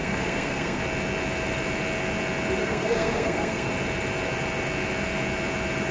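Steady hiss and hum of TIG welding on thin-walled stainless sanitary pipe, with a short louder sound about three seconds in.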